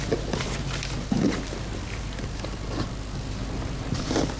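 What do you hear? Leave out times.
Shiny gift-wrapping paper rustling and crinkling as a present is torn open and handled, with a few sharp clicks and taps.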